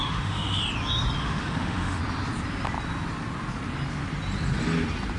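A few short high chirps in the first second and a half, with a single click near the middle, over a steady low hum.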